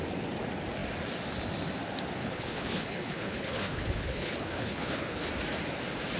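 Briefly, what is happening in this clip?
Steady rush of a flowing river.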